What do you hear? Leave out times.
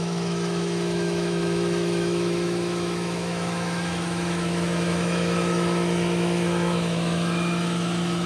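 Ford Escape SUV's engine held at high revs in a burnout, its spinning tires smoking on a plywood board. The engine note holds one steady pitch.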